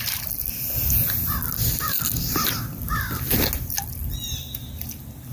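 A crow cawing: three short, harsh falling calls in the middle of the stretch, over a low steady rumble.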